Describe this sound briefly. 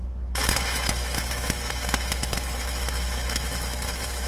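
Stick-welding arc crackling and sizzling steadily as a steel grouser bar is welded onto a crawler's steel track pad.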